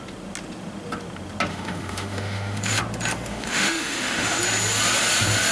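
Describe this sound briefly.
Small clicks of a screw and washer being handled against the sheet metal.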